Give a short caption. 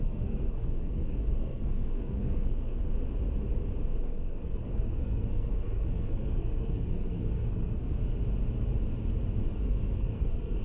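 Steady low rumble of a car driving through a road tunnel: tyre and engine noise, with the din of surrounding traffic in the enclosed tube.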